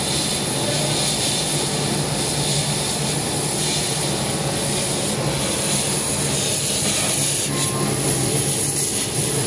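Dual-head fabric laser cutting machine running as it cuts slots in fabric: a steady hiss over a constant low hum.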